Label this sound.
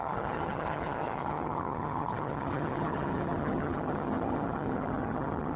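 steam train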